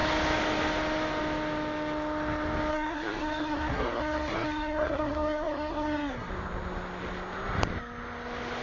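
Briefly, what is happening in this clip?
RC flying wing's motor and propeller running in flight, heard from an onboard camera.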